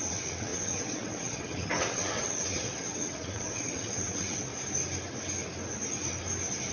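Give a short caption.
Steady running of industrial sewing machines on a garment-factory floor: a constant high-pitched whine over a low hum.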